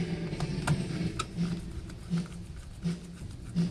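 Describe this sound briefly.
Light clicks and taps of a small Phillips screwdriver and gloved hands on the plastic shell of a DJI Mini 2 drone as the frame screws go back in.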